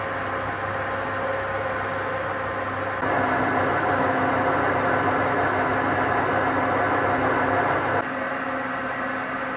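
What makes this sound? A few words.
machine hum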